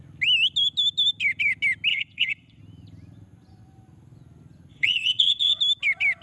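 Orange-headed thrush singing two loud phrases a few seconds apart, each opening with a rising whistled note and running on into a quick series of short clear notes.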